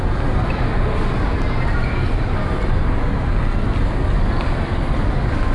Banqiao District, New Taipei City - At the station mall
10 November 2012, 14:58